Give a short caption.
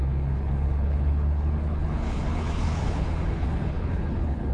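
Cab-interior drone of a 1995 Land Rover Defender 110's 2.5-litre turbodiesel engine at light throttle while driving, with road noise.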